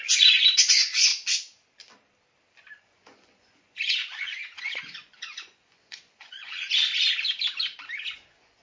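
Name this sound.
budgerigar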